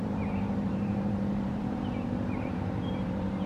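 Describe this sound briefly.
Federal Signal SD-10 outdoor warning siren sounding a steady tone, the alert signal, with birds chirping over it.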